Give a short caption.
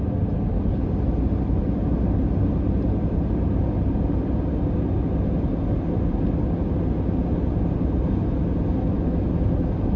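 Semi truck's diesel engine and road noise droning steadily inside the cab while driving on a highway.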